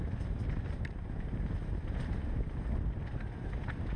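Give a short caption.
Wind buffeting the microphone of a body-mounted action camera on a fast mountain-bike descent, with the Specialized Enduro's tyres rolling over dirt and gravel and the bike rattling in short, frequent clicks.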